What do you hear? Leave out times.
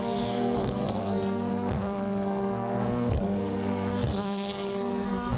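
A stream of BTCC touring cars accelerating past one after another, their turbocharged four-cylinder race engines rising in pitch and dropping at each upshift. The runs overlap over a steady drone from the rest of the field.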